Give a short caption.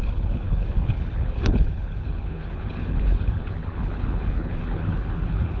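Wind buffeting the microphone of a moving bicycle rider, a steady low rush with a few sharp clicks or knocks scattered through it.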